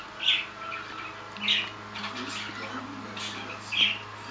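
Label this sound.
parrot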